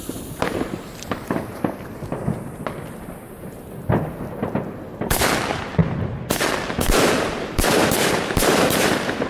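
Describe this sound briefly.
Kometa Bhutan 25-shot consumer firework cake firing.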